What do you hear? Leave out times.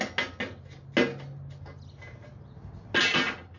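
Steel angle-iron rails being handled and set along a concrete ledge.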